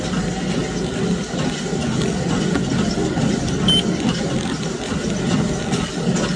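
Treadmill running steadily under a walker: a continuous low rumble of the motor and belt.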